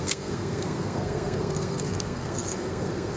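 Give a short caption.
Seventeen Ice ice cream wrapper being peeled and torn open by hand: crinkling and rustling in short bursts.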